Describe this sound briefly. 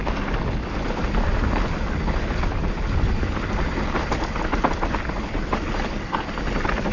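Mountain bike descending a dirt trail: tyres rolling and crunching over dirt and stones, with the frame and chain rattling and clicking over the bumps, and wind buffeting the microphone.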